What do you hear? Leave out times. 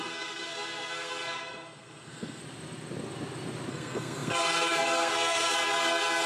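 Diesel freight locomotive's air horn sounding the grade-crossing signal as the train approaches: two long blasts, a short one and a final long one. This is the standard warning for a public road crossing ahead. The locomotive's engine and the train's running noise rumble underneath.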